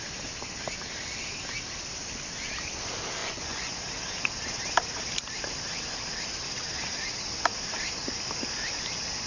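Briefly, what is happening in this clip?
Steady high chirring of insects, with a few sharp clicks of a metal fork against a metal sierra cup.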